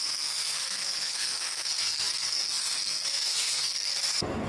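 Handheld angle grinder with a sanding disc running at full speed with a steady high whine while grinding a cow's hoof. It stops abruptly near the end.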